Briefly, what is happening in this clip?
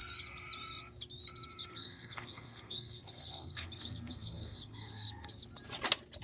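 Pigeon squabs begging.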